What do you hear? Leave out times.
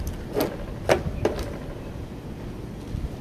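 Hands handling a collectible figure and its packaging: light rustling with a scattering of small clicks and taps.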